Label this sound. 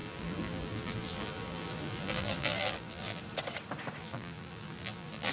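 nail gun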